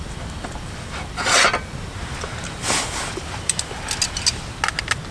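A spoon scraping shredded chicken from a metal bowl into a camping pan: two short scrapes, then a run of light clicks and taps of the spoon against the metal.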